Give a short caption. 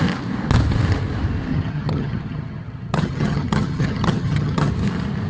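Daytime fireworks display by Senatore Fireworks: rapid, dense volleys of cracking reports and deep booms from aerial shells bursting overhead.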